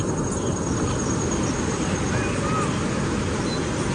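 Steady high-pitched insect trill over a low background hiss, with a few faint short chirps.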